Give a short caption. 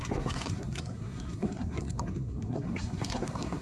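Small waves lapping and slapping against the hull of a drifting jet ski, with scattered short splashes and knocks over a steady low hum.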